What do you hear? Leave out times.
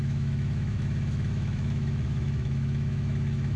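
Buick 455 V8 of a 1972 GS 455 idling steadily just after a cold start.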